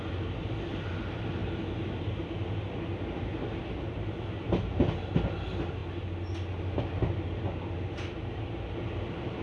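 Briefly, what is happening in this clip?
Indian Railways ICF passenger coach running on the track.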